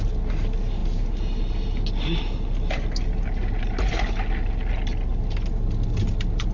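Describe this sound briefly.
A person chewing food and handling a fast-food cup and straw.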